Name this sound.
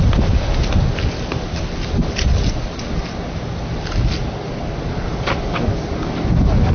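wind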